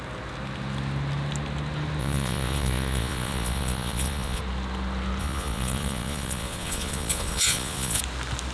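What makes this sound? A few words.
cooking pot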